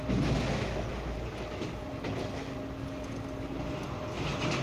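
Passenger train running at high speed, heard from inside a coach: a steady rumble with wheels clattering over the rails, loudest in a burst of clatter about half a second in.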